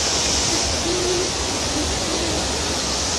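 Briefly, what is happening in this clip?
Steady rushing hiss of a large indoor waterfall falling through the conservatory dome.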